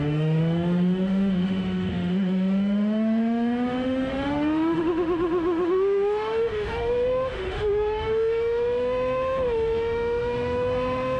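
Yamaha R6's 600cc inline-four engine accelerating hard, its pitch climbing steadily with a brief warble about four and a half seconds in and two small drops in pitch near the end.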